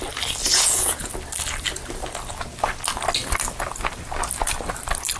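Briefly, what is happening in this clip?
Close-miked eating by hand: fingers squelching rice into thick curry gravy, with wet chewing, biting and lip smacks as mouthfuls of rice, chicken and fish are eaten. A dense, irregular patter of small wet clicks that keeps going.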